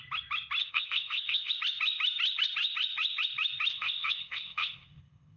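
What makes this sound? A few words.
bulbul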